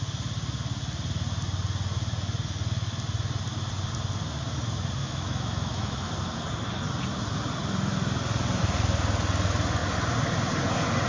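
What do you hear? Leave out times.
Steady low rumble of distant engine traffic, with a thin steady high-pitched tone above it.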